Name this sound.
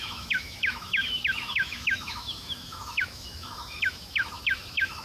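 bird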